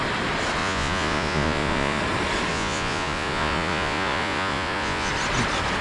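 Steady rushing noise of wind and water at sea, heard on the microphone of a kayak angler's camera.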